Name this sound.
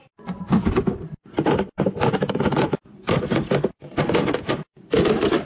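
plastic drawer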